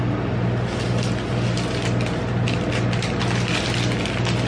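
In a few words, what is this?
candy wrapper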